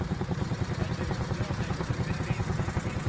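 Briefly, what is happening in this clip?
Small engine of a two-wheeled walk-behind tractor running steadily with a fast, even chug as it pulls a single-furrow plough through the soil.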